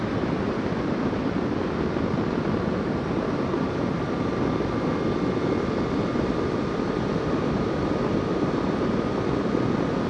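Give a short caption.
Motorcycle riding at steady road speed: a loud, even rush of wind over the microphone with the engine's drone underneath. A faint high whine comes and goes.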